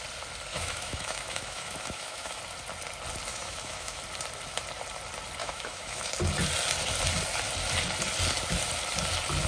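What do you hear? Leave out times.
Sliced onions sizzling as they fry in hot oil in a stainless steel pot.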